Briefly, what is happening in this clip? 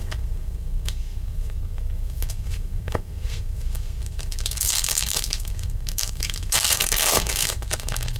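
Baseball card packs being opened and handled: foil pack wrappers crinkling and tearing in four short bursts, with light clicks of cards being flicked and shuffled between them.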